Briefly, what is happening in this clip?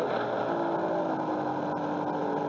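A motorboat-like engine hum.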